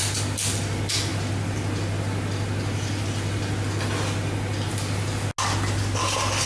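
A metal spoon clinking and scraping against a stainless steel mixing bowl while scooping sticky oat mixture into paper cupcake cases, with three sharp clicks about half a second apart near the start. A steady low hum runs underneath, broken by a momentary dropout about five and a half seconds in.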